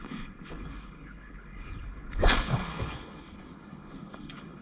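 A fishing rod swished hard in a cast about two and a half seconds in: one sharp whip through the air, followed by about a second of fading hiss.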